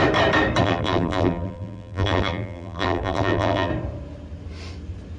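Old blower pulley and its bushing sleeve being twisted and rocked by hand on the air handler's fan shaft, metal clacking and scraping in quick runs of about five strokes a second, as the pulley is worked free of the shaft. The clacking pauses about one and a half seconds in, then comes in two shorter runs.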